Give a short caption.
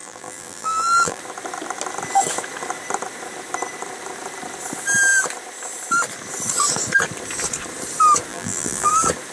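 A small dog whining in short, high-pitched whimpers, several sliding down in pitch.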